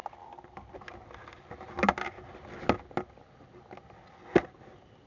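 Knocks, clicks and scrapes of a handlebar camera being handled and swung downward. The knocks are irregular, with a cluster about one and a half seconds in and the loudest single knock near the end.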